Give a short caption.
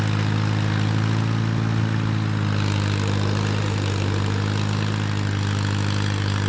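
Farm tractor engine running steadily as the tractor works its front loader moving snow.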